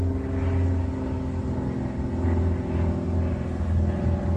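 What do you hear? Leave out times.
Ferrari Purosangue's V12 engine idling steadily.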